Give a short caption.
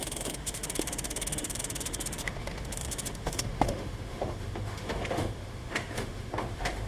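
Hand work in a car's engine bay: scattered light clicks and knocks.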